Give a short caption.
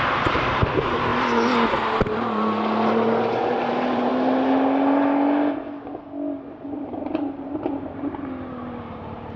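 Cars driven hard past on a race circuit, their engines revving up and dropping back through gear changes, often several at once.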